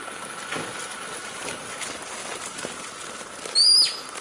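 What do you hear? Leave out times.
Flock of sheep trotting along a gravel lane, their many hooves scuffing and clattering on the gravel in a steady, irregular rustle.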